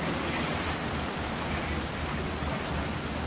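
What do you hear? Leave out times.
Small rocky creek running over stones: a steady hiss of rushing water.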